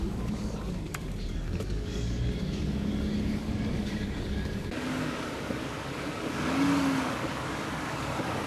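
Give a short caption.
Jeep Cherokee XJ crawling over a rocky trail: engine running at low speed with tyres grinding and knocking over rocks.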